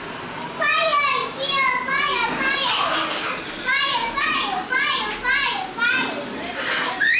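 A young child talking in a high voice, in quick short phrases, with no engine or other machine sound.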